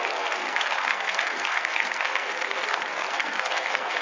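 Football stadium crowd applauding, a dense patter of hand claps, with voices shouting over it.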